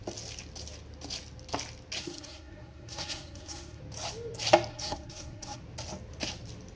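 Silicone pastry brush swished back and forth over butter paper lining a plastic tray, greasing it. It makes a run of quick, uneven brushing strokes, with one sharper knock about two thirds of the way through.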